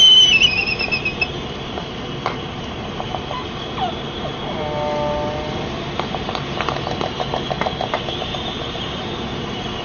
Sand Island ... Midway Atoll ... laysan albatross dancing ... Sony ECM 959 one point stereo mic to Sony Minidisk ... background noise ...